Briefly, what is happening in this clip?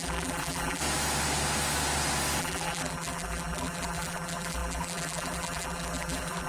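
Small Mitsubishi rice combine harvester running steadily at work: its engine and its cutting and threshing gear make a loud, even mechanical noise as it harvests rice.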